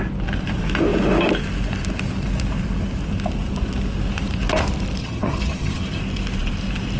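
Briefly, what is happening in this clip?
Egg-soaked bread slices and beaten egg sizzling steadily in a nonstick frying pan, with scattered sharp clicks and a few scrapes as a plastic spatula works and folds the setting egg.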